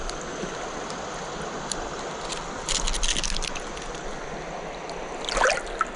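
Small splashes and trickling water around a smallmouth bass held at the water's surface while it is unhooked, with a louder burst of splashing about two and a half seconds in.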